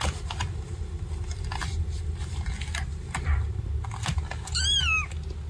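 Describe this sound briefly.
Newborn Ragdoll kittens mewing.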